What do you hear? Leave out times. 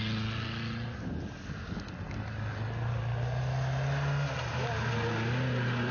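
Off-road 4x4 engine revving as it pushes through swamp reeds.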